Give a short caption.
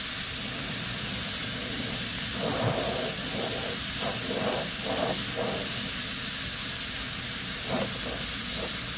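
Oxy-fuel gas torch with a Uniweld multi-flame tip hissing steadily as its flame brazes a copper air-conditioner pipe.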